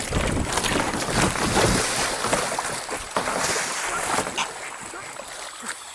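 Water splashing and a goose's wings beating as it thrashes against a kayaker, then hurried kayak paddle strokes through the water. The splashing eases off about four and a half seconds in.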